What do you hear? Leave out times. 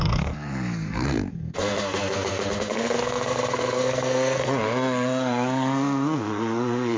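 Dirt bike engines. First one revs in bursts.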